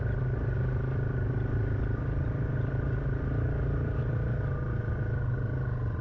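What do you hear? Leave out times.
Dual-sport motorcycle engine running steadily at an even trail pace, heard close up from the bike carrying the camera. A low drone dominates, with a steady high whine over it.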